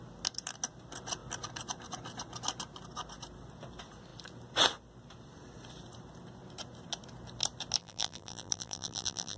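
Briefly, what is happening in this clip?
X-Acto hobby knife scraping corrosion off eaten copper foil traces on a circuit board, to bare the shiny copper underneath. Quick short scratching strokes go on steadily.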